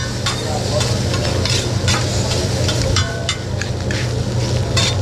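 Egg fried rice sizzling on a steel hibachi griddle while two metal spatulas repeatedly scrape and chop through it, clacking against the flat top. A steady low hum runs underneath.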